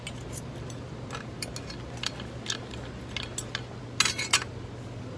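Metal cutlery clinking and scraping on ceramic plates, with scattered light clicks and a louder cluster of ringing clinks about four seconds in. A steady low hum runs underneath.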